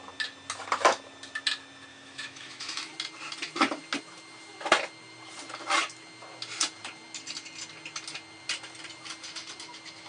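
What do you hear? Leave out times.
Unpacking a new angle grinder: a string of irregular clicks, knocks and clatters as a hard plastic carry case is opened and the grinder handled.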